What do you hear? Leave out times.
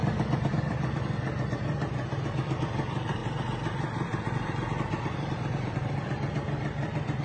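Yamaha TZR125 two-stroke single-cylinder engine, fitted with an aftermarket racing exhaust, running steadily at idle.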